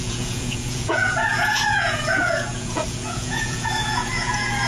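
A rooster crowing, one long crow starting about a second in and lasting about a second and a half, then a fainter second call, over a steady low hum.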